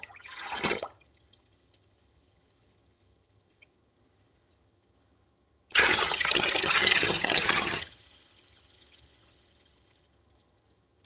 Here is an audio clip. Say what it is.
Sound effects > Natural elements and explosions
Water. Splash. Drip. Drop
Drip, Drop, Splash, Water